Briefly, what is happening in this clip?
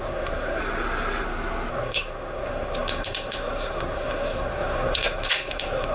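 Hand crimping tool being squeezed onto an N-type coax connector's crimp sleeve.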